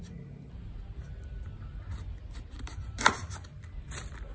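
Scissors snipping at the seal of a cardboard retail box while the box is handled: scattered light clicks and rubbing, with one sharper snap a little over three seconds in.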